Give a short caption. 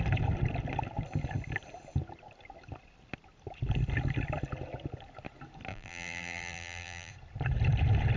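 Scuba diver breathing through a regulator underwater.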